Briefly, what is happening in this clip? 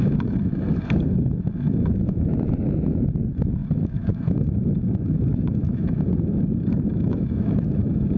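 Steady wind rumble on the microphone of a bike-mounted camera while riding a folding bike along a paved road, with scattered small clicks.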